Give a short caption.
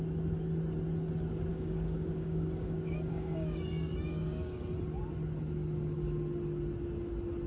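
Cabin noise inside a Boeing 737-700 with its CFM56-7B engines at idle during taxi: a steady drone with a constant low hum and rumble, with no change in engine power.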